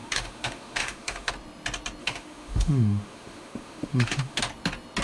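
Typing on a computer keyboard: irregular key clicks. Twice, about three and four seconds in, a short low sound falls in pitch over the clicks.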